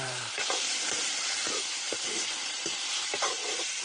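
Food frying in hot oil in a black wok, a steady sizzle, while a metal ladle stirs it, with several sharp clinks of the ladle against the pan.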